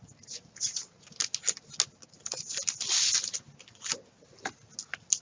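Baseball cards and a plastic penny sleeve being handled on a desk: a run of light taps and rustles, with a longer rustle about three seconds in.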